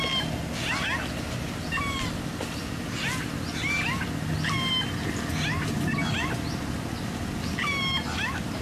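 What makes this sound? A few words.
animal call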